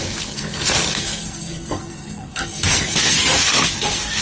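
Bubble wrap being crumpled and squeezed by hand, crinkling with sharp pops; the loudest burst of crackling comes about three seconds in.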